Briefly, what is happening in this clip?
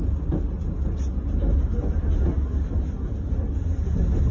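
Tatra T6B5SU tram running, heard from inside the passenger compartment: a steady low rumble of wheels on rails and running gear with a few short knocks, slowly getting louder.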